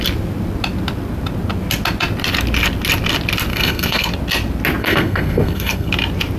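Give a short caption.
Light, irregular clicks and ticks of a small screwdriver working at the screws on an LED board's aluminium backing plate and of the plastic lamp base being handled.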